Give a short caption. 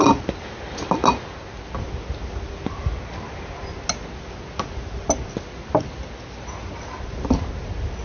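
Metal stirring rod clinking and tapping against the inside of a glass beaker as a wad of wet filter material is stirred.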